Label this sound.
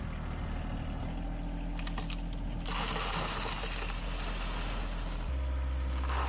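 tractor engine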